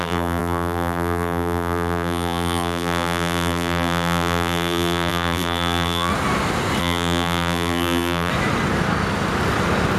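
Steady traffic noise, with a few brief faint high tones over it.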